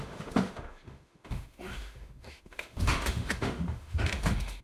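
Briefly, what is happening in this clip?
A sash window being worked in its frame: thumps and stretches of scraping, rattling noise as it is pushed and slid.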